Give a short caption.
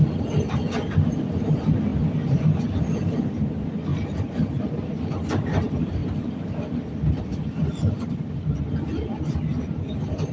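CTA Red Line 'L' train running on elevated track, heard from inside the car.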